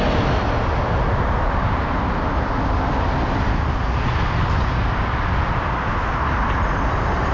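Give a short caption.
City road traffic heard from a moving electric scooter, with a steady wind rumble on the microphone; vehicles swell past a few times.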